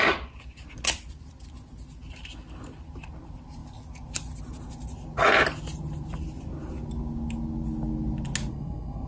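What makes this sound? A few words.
tweezers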